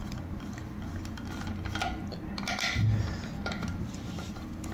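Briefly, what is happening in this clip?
Screwdriver with a socket bit undoing the small front-panel screws of a miner's case: scattered light metallic clicks and taps.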